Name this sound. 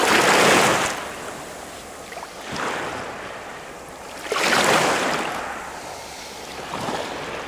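sea waves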